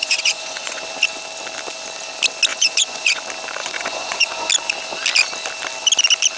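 FrSky Taranis radio transmitter, its keys pressed and its menu scrolled: irregular runs of short, high clicks, busiest from about two and a half seconds in.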